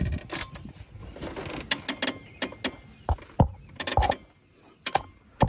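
Repeated sharp clicks from a Power King garden tractor's starter as the key is turned, with the engine not cranking over. This is a no-start that the owner puts down to the starter. The clicks come at uneven spacing from about one and a half seconds in.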